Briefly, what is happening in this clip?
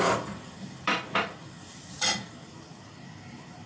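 Small glass bowls being handled and set down on a gas stovetop.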